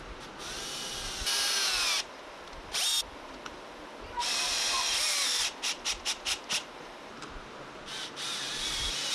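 Electric drill spinning screw eyes into a wooden block through a coupling nut on a threaded rod, run in short trigger bursts with the whine rising as the motor speeds up. About five and a half seconds in comes a run of about five quick pulses as the eye is snugged down.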